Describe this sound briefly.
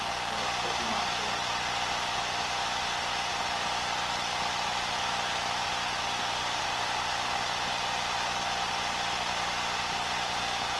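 A steady, unchanging hum with hiss, several fixed tones held throughout.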